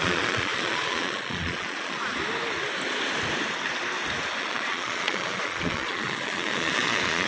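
Small waves washing onto a sandy shore, with wind buffeting the microphone in low rumbling gusts.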